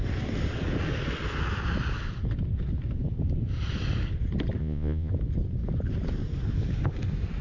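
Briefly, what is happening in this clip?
Light scrapes and taps of a snow shovel loading snow into a plastic jet sled.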